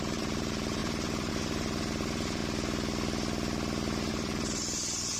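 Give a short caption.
Single-cylinder diesel engine driving a circular sawmill blade, running steadily.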